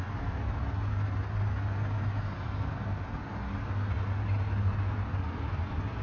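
Steady low drone of a boat engine on the water, over a constant hiss.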